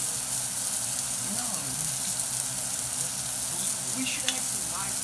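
Salmon fillets frying in a pan: a steady sizzle, with a low steady hum underneath.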